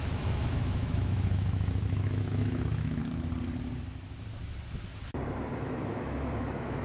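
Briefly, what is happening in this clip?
Rushing water of a waterfall.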